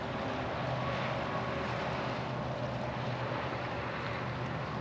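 Pickup truck towing a travel trailer pulling away, a steady engine hum with road noise.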